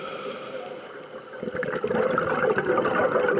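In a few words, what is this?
scuba regulator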